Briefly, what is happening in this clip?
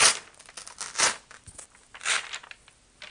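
Unryu paper, a thin sheet with long embedded fibers, torn by hand.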